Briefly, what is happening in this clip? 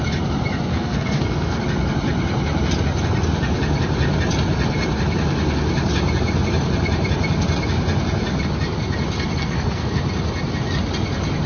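New Holland combine harvester's diesel engine running steadily as the machine drives, with a fast, even ticking over the engine.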